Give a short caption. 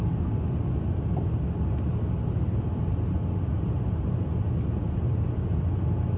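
Steady low rumble of cabin noise inside a Boeing 787-8 airliner on approach, the engines and rushing airflow blended into one even drone.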